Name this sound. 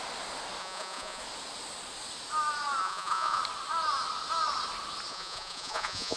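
crow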